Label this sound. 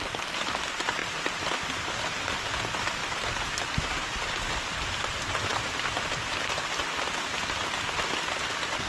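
rain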